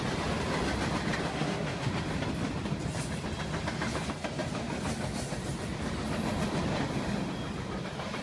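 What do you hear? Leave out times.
Freight cars of a manifest train rolling past close by: a steady, loud rumble of steel wheels on the rails, with repeated clicks as the wheels pass over the rail joints.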